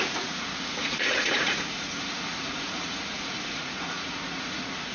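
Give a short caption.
Onions and dry chili spices sizzling gently in a saucepan over a gas flame, with a spoon stirring and knocking against the pan a few times.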